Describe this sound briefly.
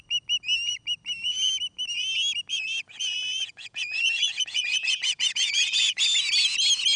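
Juvenile ospreys calling.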